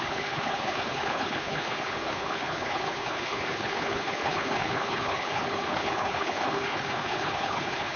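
Horizontal boring mill running steadily, its drive giving a constant mechanical hum with a steady whine over it.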